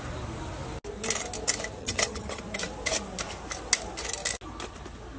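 Glowing wood charcoal in a clay stove being raked and broken up with a stick: a quick run of sharp clinks and crackles for about three seconds.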